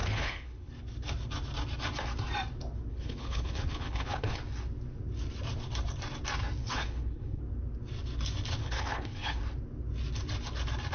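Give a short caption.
Chef's knife cutting down through the tough rind of a whole pineapple on a wooden cutting board.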